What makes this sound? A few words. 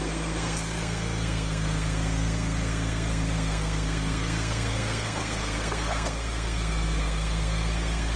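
car engine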